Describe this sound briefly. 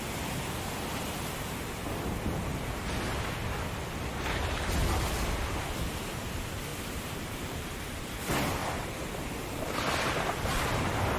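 Thunderstorm: a steady rush of heavy rain, broken by repeated cracks and rumbles of thunder, about seven in all, some deep and heavy.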